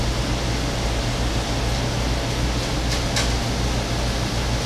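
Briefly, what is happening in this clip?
Thin slices of Korean beef brisket sizzling steadily in a frying pan over high heat, with a low steady hum underneath.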